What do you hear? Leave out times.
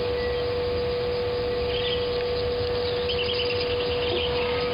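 Short, high bird calls at irregular intervals over a steady hum and a low rumble of background noise.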